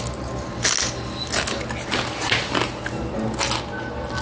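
Mouth chewing a crisp fried tortilla piece close to the microphone: about five separate crunches, roughly one a second, with quiet between.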